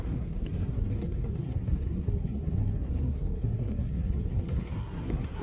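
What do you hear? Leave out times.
Mountain bike descending a dirt forest trail: wind rushing over the camera microphone, with tyre noise on dirt and stones and scattered clicks and rattles from the bike over bumps.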